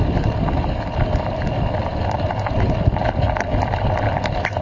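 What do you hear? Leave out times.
Steady wind noise on the microphone and road rumble from a camera moving along a road behind a cyclist, with a constant drone and scattered small clicks.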